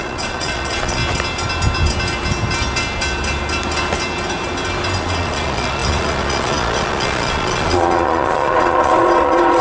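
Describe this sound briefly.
Air horn of an approaching CSX freight locomotive, a GE ET44AH.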